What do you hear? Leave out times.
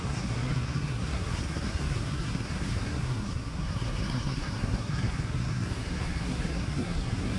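Motorcycle engine running steadily under way, heard from on the bike itself.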